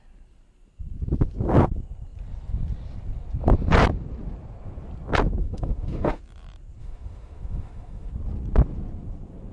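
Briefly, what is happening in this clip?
Wind and rubbing buffeting the microphone of a body-worn action camera as a rope jumper hangs and swings on the rope: a string of irregular loud thumps and gusts.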